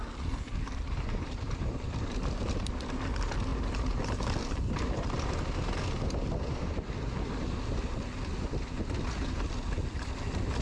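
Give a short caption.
Wind rushing over the microphone of a mountain bike's handlebar camera while riding, with tyre and trail rumble.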